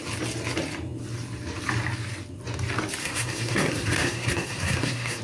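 Wooden spoon beating a thick flour batter by hand in a plastic bowl: soft, irregular scrapes and knocks, over a faint steady low hum.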